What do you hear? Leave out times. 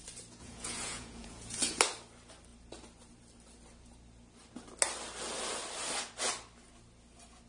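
Hands handling and opening a cardboard shipping box.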